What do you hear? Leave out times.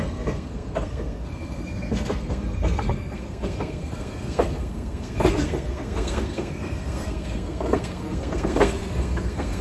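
CSX freight train moving slowly past, a string of loaded open-top hopper cars rolling by: wheels clicking and knocking over rail joints over a steady rumble, with a few faint, brief wheel squeals.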